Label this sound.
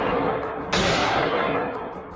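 rifle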